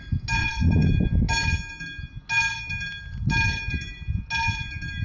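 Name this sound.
crossing bell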